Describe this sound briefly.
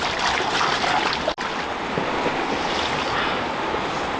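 Steady sound of running water.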